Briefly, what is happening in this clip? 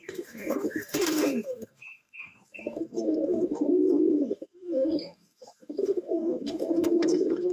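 A flock of fantail pigeons cooing almost without pause in overlapping low phrases, with scattered higher chirps and a few sharp clicks.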